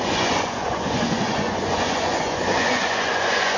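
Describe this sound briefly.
EP09 electric locomotive hauling an express passenger train past: a rumble that builds as it approaches.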